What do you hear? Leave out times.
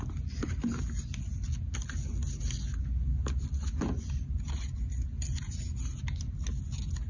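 Paper handling: irregular rustling and soft tearing of a strip of construction paper, with a few sharp taps, over a low steady hum.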